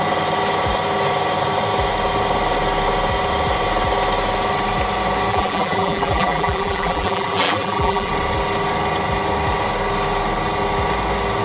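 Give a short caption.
Bench drill press motor running steadily while a 3 mm metal drill bit bores holes in a metal model part.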